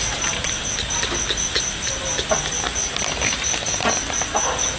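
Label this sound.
insect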